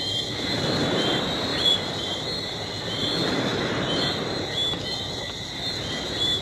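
Outdoor soundtrack ambience: a steady high insect drone with short chirps repeating every second or so, over a low rushing noise that swells and fades. A low steady tone comes in near the end.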